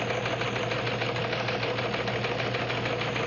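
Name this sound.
hum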